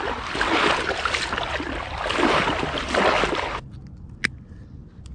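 Marsh water sloshing and splashing, an uneven rushing noise that cuts off suddenly about two thirds of the way through. A quieter stretch follows, with one sharp click.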